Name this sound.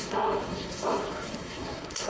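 dog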